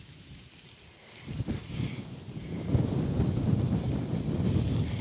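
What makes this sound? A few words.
bird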